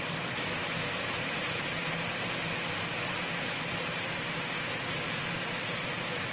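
Steady rain falling on wet brick paving, an even hiss that does not let up.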